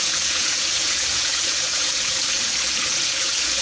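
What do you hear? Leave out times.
Small stream spilling over a low stone weir in a thin waterfall, the water splashing and babbling steadily into the pool below.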